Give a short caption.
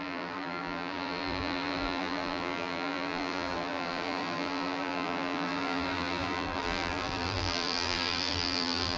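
Jet engines of a Boeing 777 twin-engine airliner running at high power on the runway: a steady hum and roar.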